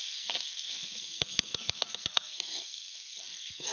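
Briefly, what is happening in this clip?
Meat sizzling as it is stir-fried in a wok, with a metal ladle scraping and clinking against the pan.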